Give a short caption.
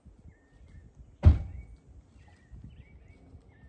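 Birds chirping outdoors, short chirps repeated throughout.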